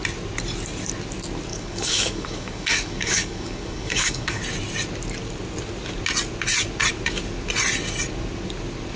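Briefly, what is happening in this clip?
Close-up eating sounds: chewing rice with wet mouth clicks, and fingers scraping grains off a plate. Short clicks come irregularly throughout.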